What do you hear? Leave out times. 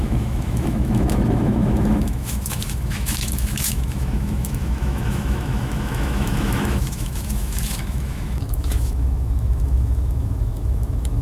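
Small wood fire burning, with scattered sharp crackles and pops over a steady low rumble.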